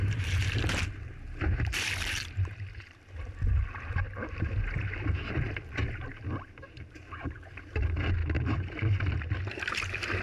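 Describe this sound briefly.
Rushing, splashing seawater around a surfboard-mounted action camera as it rides a breaking wave, with heavy wind rumble on the microphone.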